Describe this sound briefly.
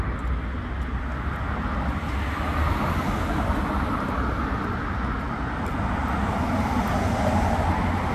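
Road traffic.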